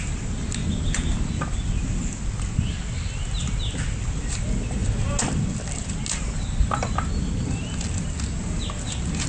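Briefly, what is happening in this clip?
Scattered sharp clicks and light knocks from ripe jackfruit being cut with a curved blade and pulled apart by hand, with faint chirps in the background.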